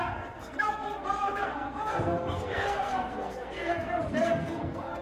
Calçadão de Londrina: Greve geral - Greve geral / General strike
Panorama sonoro: participantes de uma greve geral contra as reformas impostas pelo presidente Michel Temer discursavam com apoio de carros de som enquanto um grupo de manifestantes jogava capoeira em meio aos outros. Muitas pessoas participavam da manifestação com apitos e palavras de ordem. A passeata percorreu toda a extensão do Calçadão, atraindo atenção de pessoas que não participavam dela. O comércio aberto, fechou as portas durante a passagem dos grevistas.
Sound panorama: participants in a general strike against the reforms imposed by the Federal Government were speaking with the support of sound cars while a group of demonstrators played capoeira among the others. Many people participated in the demonstration with whistles and slogans. The march ran along the length of the Boardwalk, attracting attention from people who did not participate. The open trade, closed the doors during the passage of the strikers.
28 April 2017, 12:01